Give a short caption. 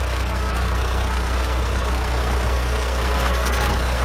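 John Deere tractor's diesel engine running steadily at crawl speed as it pulls a hand-fed mechanical vegetable transplanter, a constant low hum.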